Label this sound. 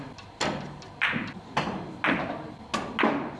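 billiard balls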